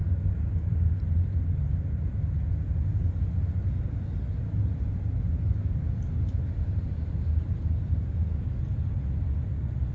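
Outdoor background: a steady low rumble with no distinct events, and a couple of faint high ticks about six seconds in.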